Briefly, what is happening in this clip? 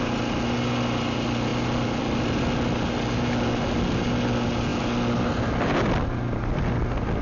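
1959 Johnson 35 hp two-stroke outboard motor running at speed, driving a wooden speedboat, with wind on the microphone and water rushing along the hull.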